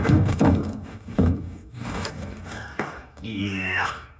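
A metal tool knocking and jabbing at the rusted rear frame rail of a 1980 Toyota pickup, several dull knocks over the first three seconds. The knocks are a test for rust rot, and the frame is weak enough for the tool to punch through.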